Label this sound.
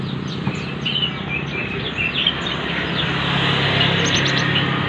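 birds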